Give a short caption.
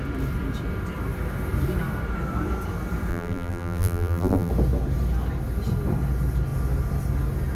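Inside a Metrolink passenger coach in motion: the steady low rumble of the wheels on the track, with a steady hum of several pitches over it and a few short knocks along the way.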